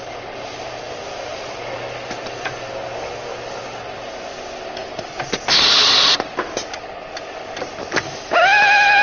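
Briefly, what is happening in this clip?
Electric drill machine run in short spurts: a brief hiss.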